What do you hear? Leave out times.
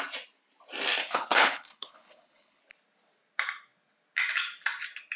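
Plastic housing and gear parts of a vintage National KP-150S electric pencil sharpener being handled and taken apart by hand: a series of separate clicks, knocks and short scrapes with brief silences between them.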